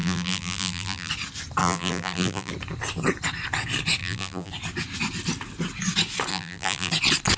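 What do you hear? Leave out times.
A pug panting and sniffing noisily as it noses and mouths at a person's hand: quick, irregular short breaths.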